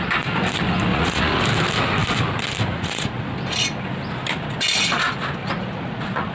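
Stick arc welding tacking the corner of a square steel-tube gate frame: a crackling, sizzling arc, most intense in the first half, mixed with sharp irregular metal clicks and clinks. A steady low hum runs underneath.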